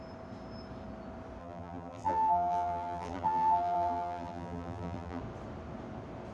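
MTR M-Train onboard chime heard inside the car: a two-note chime, high then lower, sounds twice in a row, over the train's steady running hum with a constant thin whine.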